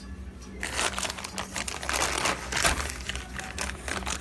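Clear plastic rice bag crinkling and rustling as a spoon digs rice out of it, starting about a second in, with one louder crinkle near the three-second mark.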